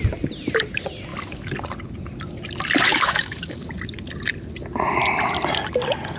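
Lake water splashing and trickling as a largemouth bass is lowered by hand over the boat's side and released, with the loudest splash about two and a half seconds in.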